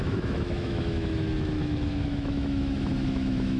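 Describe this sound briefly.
Aprilia Tuono V4 1100's V4 engine pulling hard under throttle, heard from onboard. Its pitch climbs and drops sharply at several upshifts as it works up through the gears to fifth.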